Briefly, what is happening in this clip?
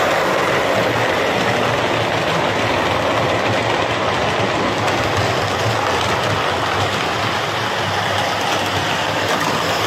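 Hornby King class OO gauge model locomotive running on DC along model railway track: the steady running noise of its motor and wheels on the rails, swelling a little and easing off as it goes.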